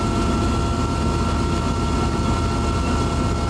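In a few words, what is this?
aircraft engine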